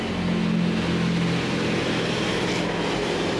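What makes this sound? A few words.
bicycle chain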